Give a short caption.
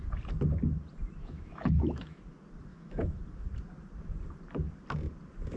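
Small waves slapping against a bass boat's hull in irregular low knocks and thuds, a few of them sharper than the rest.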